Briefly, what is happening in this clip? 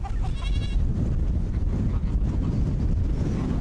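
Strong wind buffeting the microphone in a steady low rumble, with goats bleating a few times, faint under the wind.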